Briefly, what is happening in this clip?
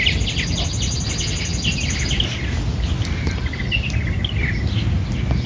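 Wild birds singing in runs of quick, falling chirps.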